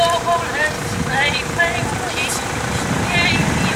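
Chatter of a walking crowd outdoors: short fragments of several voices, some of them high-pitched, over a low steady rumble.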